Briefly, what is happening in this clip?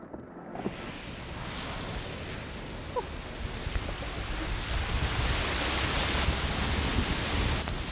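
Car tyres driving through deep standing water on a flooded street, throwing up spray, heard from a camera on the outside of the car with wind on the microphone.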